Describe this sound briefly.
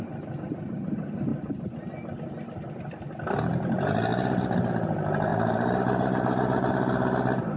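A Mitsubishi 4D31 four-cylinder diesel in a wooden cargo boat running steadily.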